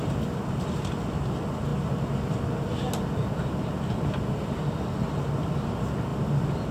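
Steady low rumble of a Hokuriku Shinkansen train running, heard from inside the passenger cabin.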